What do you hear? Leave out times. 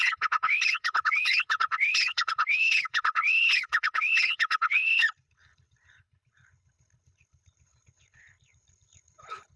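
Grey francolin calling.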